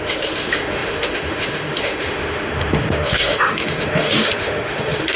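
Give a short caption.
Mostly near silence, broken by faint clicks and light taps of hands working at the plastic fittings on the underside of a wall-mounted electric water heater.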